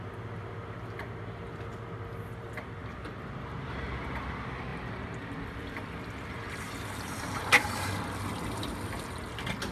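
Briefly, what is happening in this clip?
Suction hose drawing wastewater and grease out of a grease trap chamber, over the steady drone of the vacuum unit.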